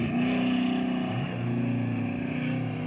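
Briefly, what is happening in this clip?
Car engine on an autocross course, revving up and dropping back again and again as the car accelerates and slows between the cones.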